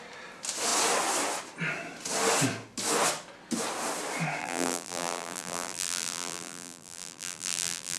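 Wallpaper brush swept in a run of short strokes over freshly pasted woodchip wallpaper, pressing it down onto the wall: a series of dry brushing sounds, each stroke about half a second to a second long.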